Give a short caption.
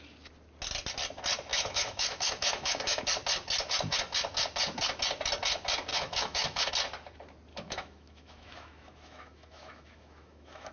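Hand ratchet clicking in quick, even runs while backing out bolts.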